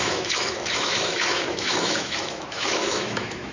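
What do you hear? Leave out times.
Milk squirting from a cow's teats into a steel pail of frothy milk, hand-milked in a quick, continuous run of splashing streams.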